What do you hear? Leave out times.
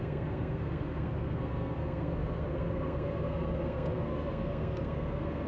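Steady road and engine noise inside a vehicle cruising on a highway, a low rumble with a steady whine running over it.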